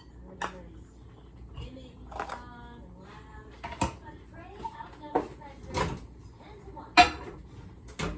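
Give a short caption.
Kitchen handling sounds.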